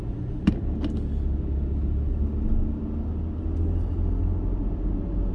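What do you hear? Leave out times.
Car interior road noise while driving slowly: a steady low rumble of engine and tyres heard from inside the cabin.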